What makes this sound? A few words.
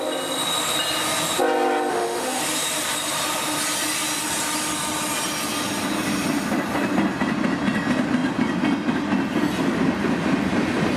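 freight train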